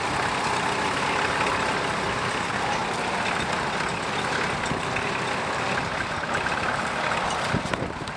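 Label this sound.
tractor engine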